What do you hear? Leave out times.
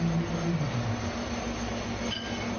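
Slipform concrete paver running: a steady mechanical hum over a broad rumble.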